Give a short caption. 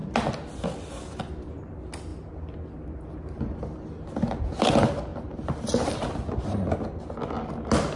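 Fingers picking, tapping and scraping at the lid edges of a pink cardboard Crumbl cookie box as it is worked open. The clicks and scrapes come scattered.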